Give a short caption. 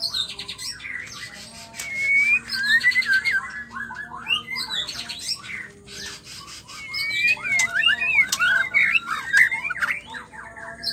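White-rumped shama singing: a fast, varied run of whistled notes that slide up and down, broken by sharp clicking notes, with a few brief pauses.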